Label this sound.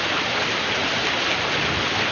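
river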